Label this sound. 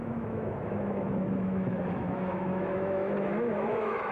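race car engine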